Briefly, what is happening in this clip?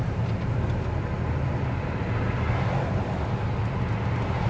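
Steady road noise inside a moving car.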